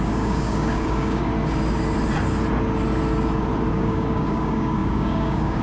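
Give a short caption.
ASV RT-40 compact track loader running under load, heard from inside its cab. It gives a continuous engine and hydraulic drone with a steady whine, and a few scattered clanks and knocks as it works over broken concrete.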